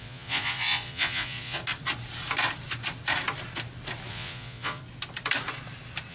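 Clicks, scrapes and rattles of a drive being slid into the metal drive bay of a Dell desktop computer case, with one sharp, louder click a little before five and a half seconds in. A low steady hum runs underneath.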